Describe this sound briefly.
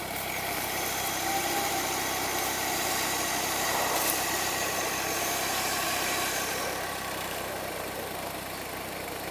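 Off-road 4x4 SUV engine idling steadily in deep snow.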